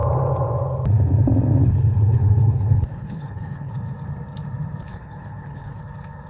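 Muffled low rumble of underwater ambience picked up through a camera's waterproof housing, with faint steady tones above it. It changes abruptly about a second in, then drops to a quieter rumble about three seconds in.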